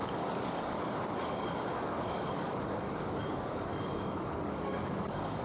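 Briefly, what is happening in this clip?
Insects chirping in rapid, evenly pulsed trills at several pitches, over a steady low background noise.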